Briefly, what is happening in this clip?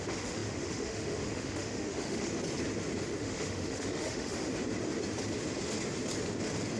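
Passenger train's steel wheels running on the rails, heard from an open carriage window.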